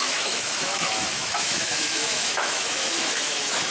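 Bone-in beef steaks sizzling steadily on a hot flat-top griddle, with a few sharp clicks of metal tongs against the plate.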